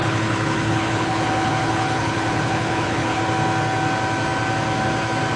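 Steady background hum with an even hiss and a few constant tones, like a fan or other small machine running, unchanging throughout.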